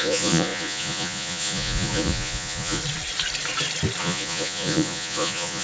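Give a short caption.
Kitchen faucet running into a steel sink, the stream splashing over vegetables being rinsed and rubbed by hand under it.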